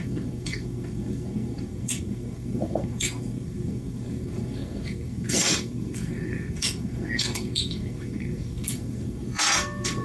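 Boiled cockle shells clicking as they are picked from the plate and prised apart by hand, with a louder clack and a brief ringing tone near the end.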